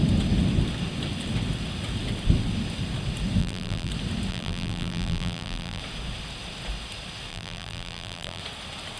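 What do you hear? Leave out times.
Thunderstorm: rain falls steadily throughout, while thunder rumbles low several times.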